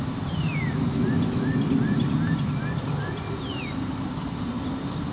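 Wild birds calling: a few clear whistles sliding down in pitch and a quick run of about six short rising notes, over a steady low rumble and a faint high insect drone.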